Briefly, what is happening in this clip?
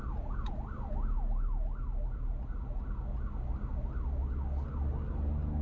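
Steady low rumble of a car driving in slow traffic, heard from inside the cabin.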